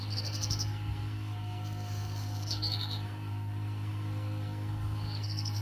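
A small songbird singing a short rising phrase three times, a couple of seconds apart, over a steady low hum.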